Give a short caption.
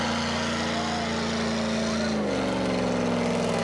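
Chevrolet Silverado pickup doing a burnout: the engine revs up and is held at high revs over the steady hiss of its spinning tyres.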